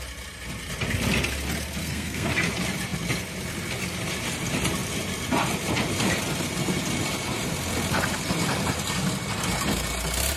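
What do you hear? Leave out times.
Backhoe loader's diesel engine running steadily.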